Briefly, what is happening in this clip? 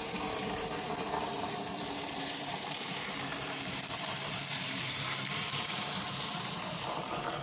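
009 narrow-gauge model steam locomotive running along the track.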